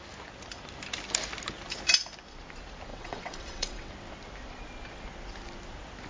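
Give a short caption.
Scattered sharp clinks and clicks of metal climbing gear on a climber's harness.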